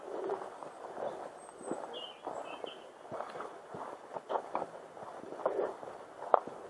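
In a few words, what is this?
footsteps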